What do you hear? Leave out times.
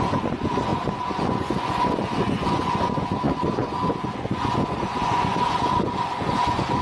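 CNC plasma cutter cutting metal plate: a loud, steady hiss of the arc full of irregular crackling, with a steady high-pitched whine over it.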